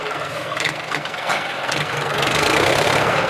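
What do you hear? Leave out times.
John Deere 5055E tractor's diesel engine running under load while its front blade pushes soil, the engine note rising and falling repeatedly, with a few short knocks mixed in.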